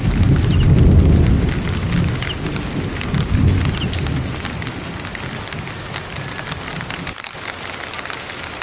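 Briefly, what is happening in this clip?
Heavy rain pouring, a steady dense patter.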